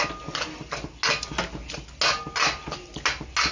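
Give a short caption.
Metal spoon scraping and knocking against a heavy black wok while stirring ground beef.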